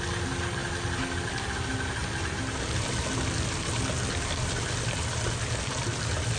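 Electric stand mixer running steadily, its beater churning a wet, sticky filling of chopped scallops and edamame in a steel bowl.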